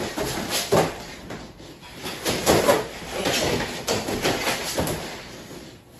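Irregular thumps of hands and feet landing on folding foam exercise mats as two people do burpees, about one every second or so.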